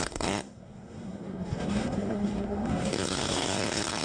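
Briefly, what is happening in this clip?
MIG welder arc running steadily while a bead is laid on new sheet-steel patch in a mower deck shroud.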